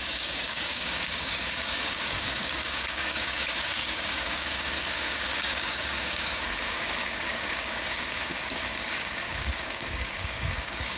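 Food frying in a pan: a steady sizzle with scattered crackles over a low steady rumble, easing off slightly in the second half.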